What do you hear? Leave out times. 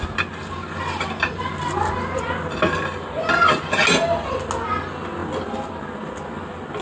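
Scattered light clinks and knocks of kitchen utensils and metal dishes being handled.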